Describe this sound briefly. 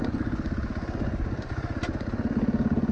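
Vehicle engine running on a rough mountain trail, its pitch shifting with changing load.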